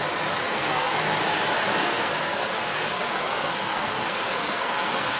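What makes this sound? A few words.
rain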